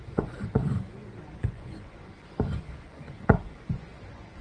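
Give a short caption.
Chef's knife slicing button mushrooms on a wooden cutting board: each cut ends in a sharp knock of the blade on the board.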